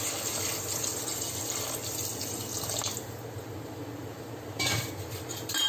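Water poured in a steady stream into an aluminium pressure cooker of chopped vegetables, stopping about three seconds in. Two sharp clatters follow near the end.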